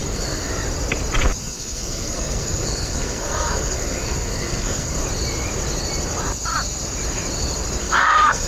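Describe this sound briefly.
Eurasian jay giving harsh, rasping screech calls, about a dozen short ones at irregular intervals.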